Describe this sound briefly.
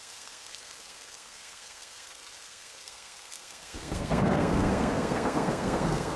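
Rain and thunder: steady rain hiss fades in.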